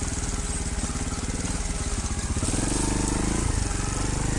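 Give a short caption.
Trial motorcycle's single-cylinder engine running at low revs with short throttle blips as it picks over rough ground.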